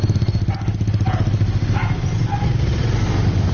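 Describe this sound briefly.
Motorbike engine running low and steady while crawling through congested street traffic.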